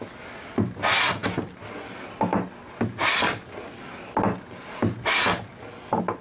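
Wooden jack plane on a shooting board, shooting the end grain of a cherry board: three cutting strokes about two seconds apart, with short sharp knocks between them. The strokes stop shortly before the end.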